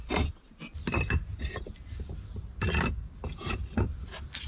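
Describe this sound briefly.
Clay bricks being handled and laid: a string of sharp clinks and knocks as brick meets brick, with rasping scrapes as they are slid into place on an earth floor.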